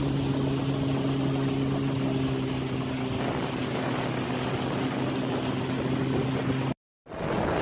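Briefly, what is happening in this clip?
Outboard motor of a small wooden river boat running steadily under way, with water rushing past the hull.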